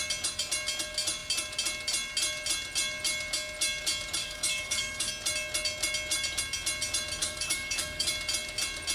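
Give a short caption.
Old mechanical grade-crossing bell ringing in quick, even strokes, over the low rumble of GE locomotives working hard in Notch 8 on a grade.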